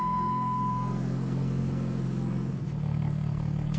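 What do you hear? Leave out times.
Chrysler PT Cruiser engine idling steadily just after start-up, with its intake manifold newly reinstalled.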